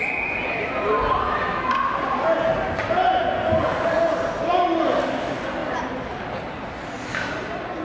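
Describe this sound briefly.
Ice hockey rink ambience: indistinct voices of players and spectators, with sharp knocks of sticks and puck against the ice and boards, echoing in a large arena.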